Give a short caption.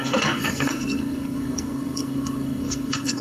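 A handful of light clicks and scratches as a wire is pushed into the power screw terminal of an Arduino CNC shield and the terminal screw is turned with a small screwdriver, over a faint steady hum.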